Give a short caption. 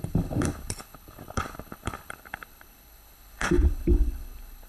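Close-miked handling sounds of a plastic lighter and a glass jar candle: irregular sharp clicks and taps with a few short hissing bursts, as the lighter is flicked and the jar is handled.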